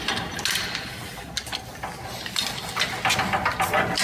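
Irregular clicks and light rattles from a 4:1 mechanical-advantage rope haul system (Haulsafe) on a rescue tripod: rope running through the pulleys and the self-grabbing brake as a person is hauled up out of a confined space.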